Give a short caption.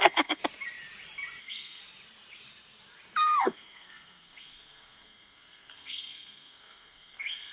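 Outdoor ambience of birds chirping over a steady hiss of insects.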